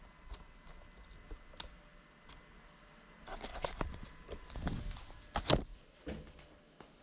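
Handling noise from an FPV drone being picked up and set down on a hard floor: scattered clicks, then a cluster of knocks and rustling about halfway through with one sharp knock near the end. The motors are not running.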